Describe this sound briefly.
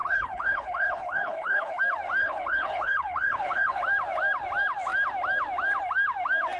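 Ambulance siren in a fast yelp.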